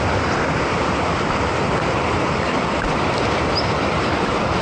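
Steady rushing wind noise buffeting the microphone, with a few faint clicks and a couple of short high chirps near the end.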